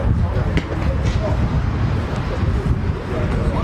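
Wind buffeting the microphone as a fluctuating low rumble, with faint distant voices.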